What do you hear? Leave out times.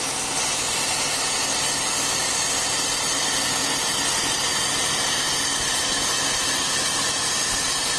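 Plasma torch of a CNC-6000P pipe-cutting machine cutting through a metal pipe: a steady hiss of the cutting arc.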